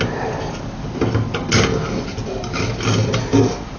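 Light clicks and clinks of metal parts being handled as a NAS motherboard is worked free of its sheet-metal chassis, with one sharper click about halfway through and a few small taps near the end.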